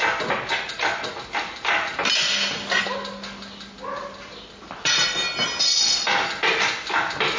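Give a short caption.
Chain hoist lifting an engine out of the engine bay.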